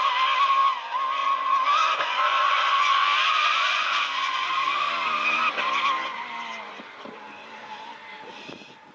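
Rally car engine at high revs as it passes at speed on a dirt track. It holds loud and steady for about six seconds, then fades as the car pulls away.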